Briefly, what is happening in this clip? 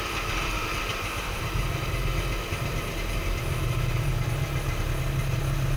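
Snowmobile engine running as the machine rides through powder snow.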